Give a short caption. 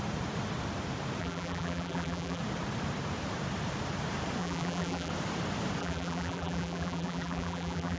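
Muddy floodwater rushing in a fast torrent: a steady, even wash of noise that does not change.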